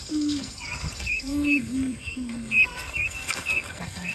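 Guinea keets peeping: short, high, hooked chirps repeated on and off. A fast, high, even trill runs through the first second and a half.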